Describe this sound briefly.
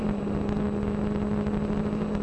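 Onboard sound of a Legend race car's Yamaha four-cylinder motorcycle engine running hard at speed, with wind and road noise.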